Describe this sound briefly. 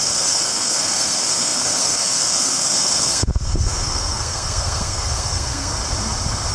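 Steady rushing and splashing of a small waterfall pouring off a rock ledge into a lake pool.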